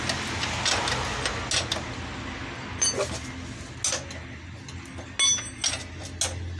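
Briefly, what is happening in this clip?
Scattered metallic clinks and clicks of a combination spanner working the 17 mm rear axle nut on a Honda CD 70 as it is tightened, over a steady low hum.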